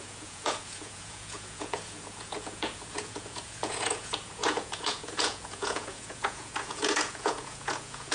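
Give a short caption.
Irregular plastic clicks and rattles as the air filter cover on a gas leaf blower is pried and worked loose by hand.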